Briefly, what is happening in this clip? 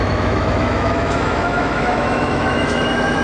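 NJ Transit GP40PH-2B diesel locomotive running steadily at a station.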